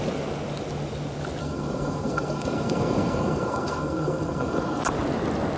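Calm sea water washing and lapping steadily around a wading angler, with one sharp click just before the end.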